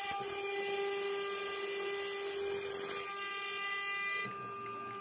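Probotix CNC router's water-cooled spindle bit cutting into a carbon-fibre part: a loud high-pitched cutting hiss over a steady whine. It gets clearly quieter about four and a half seconds in.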